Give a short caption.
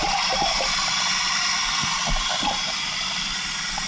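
Underwater ambience picked up by a GoPro in its waterproof housing.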